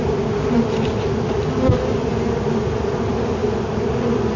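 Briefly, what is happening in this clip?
Honeybee swarm humming steadily at close range as the bees march into a wooden nuc box.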